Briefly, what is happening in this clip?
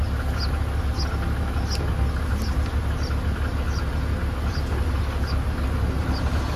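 BMW Z4 3.0si's inline-six idling steadily.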